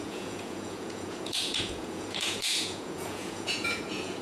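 Plastic clips of an HP 250 G4 laptop's screen back cover snapping into place as it is pressed home: several sharp clicks, two a little past one and a half seconds in, a louder pair around two and a half seconds, and fainter ones near the end.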